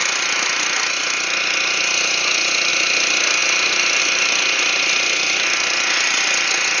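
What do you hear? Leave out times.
Gas-engine Craftsman pressure washer running steadily, with the hiss of its high-pressure spray hitting the steel plow.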